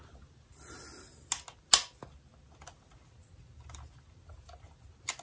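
Small metallic clicks and ticks of a hand hex-bit screwdriver seating on and unscrewing the stator-cover bolts of a Yamaha R1 engine, with brief rustling of hands; one sharper click about one and a half seconds in.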